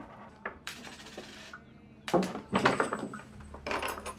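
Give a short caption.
Metal utensils scraping and clinking against tin plates: a string of short scrapes and sharp metallic clinks, a few of them ringing briefly.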